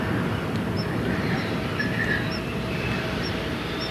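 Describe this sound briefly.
Steady low drone of the training ship Yuge Maru's engines as she passes close by.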